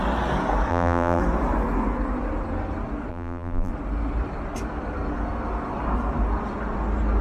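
Street traffic: cars passing on the road, a steady rumble of engines and tyres that swells near the end as a vehicle draws close.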